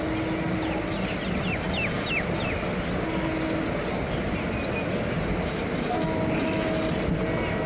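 Passenger train running slowly, heard from the open coach door: a steady rumble of wheels on rails. A few sharp knocks near the end come as the wheels cross rail joints.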